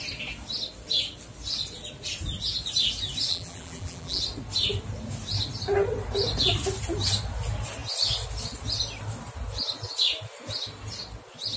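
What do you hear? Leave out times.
Small birds chirping faintly, a steady run of short, quick chirps.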